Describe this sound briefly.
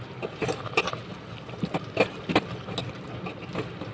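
A steel spoon stirring whole amla in sugar syrup in a stainless steel pot: several sharp clinks and scrapes of spoon against pot, over a soft steady bubbling as the syrup begins to boil.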